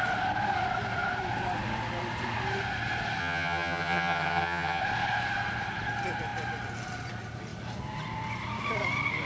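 Nissan Z31 300ZX drifting: its tyres squeal in one long steady howl over the running engine, the squeal's pitch shifting higher near the end.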